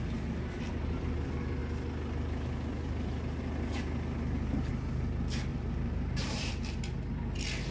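A vehicle engine idling steadily, under several short rustles and scrapes from about three and a half seconds in as plastic-wrapped wooden doors are pushed into place on the van's cargo bed.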